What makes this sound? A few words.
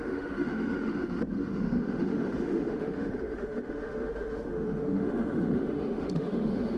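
outboard motor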